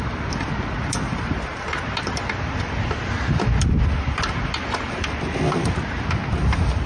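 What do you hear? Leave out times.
Irregular clicks, clinks and knocks of hand tools and parts being handled in a car's engine bay as hoses are worked off the intake plenum.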